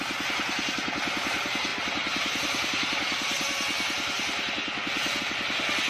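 An engine-driven circular saw table ripping a long sengon (albizia) plank lengthwise. The engine runs steadily with a rapid, even pulsing, under the continuous hiss of the blade cutting through the wood.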